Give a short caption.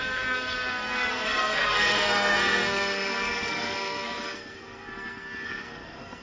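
Nitro RC helicopter (JR Vigor 60 with an OS 61 two-stroke glow engine and tuned pipe) flying fast passes.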